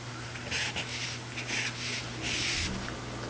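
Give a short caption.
Felt-tip marker pen scratching across paper in several short strokes as a box is drawn around a written equation, over a steady low electrical hum.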